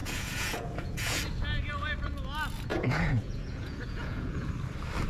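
Wind rumbling on an action camera's microphone as a dirt jump bike rolls over packed dirt, with short breathy bursts and a brief grunt-like breath about two-thirds of the way in.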